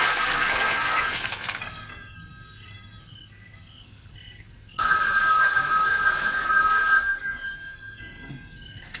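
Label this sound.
telephone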